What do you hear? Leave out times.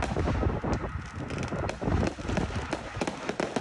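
Aerial fireworks display.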